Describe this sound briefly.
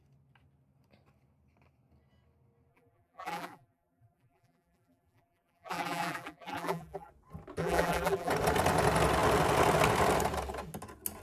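Electric domestic sewing machine stitching in separate runs.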